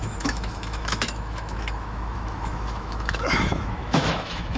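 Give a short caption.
A vehicle running with a steady low rumble.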